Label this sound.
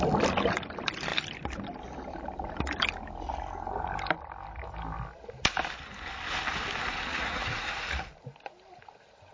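underwater bubbles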